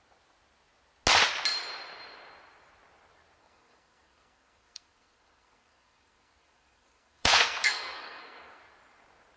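Two shots from a Huben K1 .22 PCP air pistol, about six seconds apart. Each is a sharp crack answered less than half a second later by a second crack, then a long echoing tail.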